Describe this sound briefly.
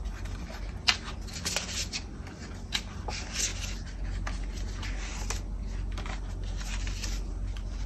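Pages of a hardcover book being turned by hand: paper rustling and flapping in short swishes and taps, over a steady low hum.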